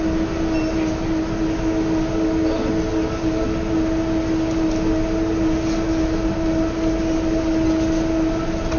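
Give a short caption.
A machine hum, like an electric motor.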